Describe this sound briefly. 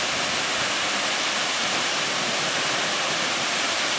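Waterfall plunging down a rock face into its pool, a loud, steady, even rush of falling and splashing water.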